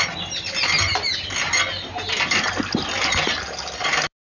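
A crowd of small birds chirping busily, mixed with scattered sharp clicks; the sound cuts off abruptly about four seconds in.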